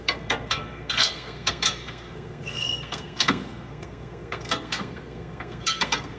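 Ratchet wrench tightening the exhaust clamps and hanger bolts under a Jeep: irregular sharp metal clicks, some in quick runs, with a short squeak about two and a half seconds in.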